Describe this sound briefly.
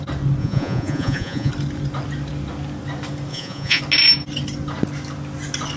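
Metal spoon stirring a thin liquid sauce in a small glass bowl, clinking and scraping against the glass.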